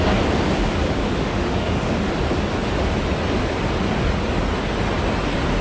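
Forest waterfall: a steady rush of water falling and tumbling over rocks.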